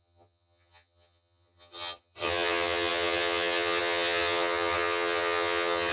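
Wood lathe stopped, with a few faint clicks and taps at the four-jaw chuck as it is worked with its chuck key; then, about two seconds in, the lathe running with a steady hum.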